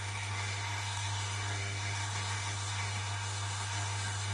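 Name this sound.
friction tester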